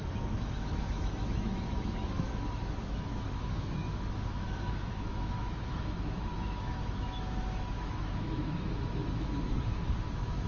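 Distant diesel freight locomotive running, a steady low rumble with a faint steady whine above it.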